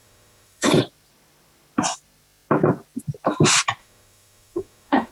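A handful of short, irregular bumps and rustles close to the microphone, with a longer scrape a little past the middle, as a laptop and its webcam are handled and adjusted.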